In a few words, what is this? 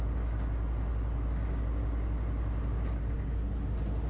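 train horn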